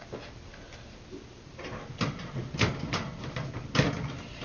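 Several faint clicks and light knocks with some rustling, spaced about half a second to a second apart, starting after a quiet second or two.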